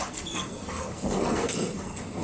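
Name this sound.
dog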